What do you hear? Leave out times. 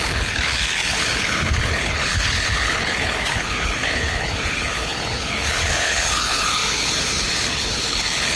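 Premier One electric sheep-shearing clippers running with a steady motor whine, the comb and cutter rasping through a ram's wool.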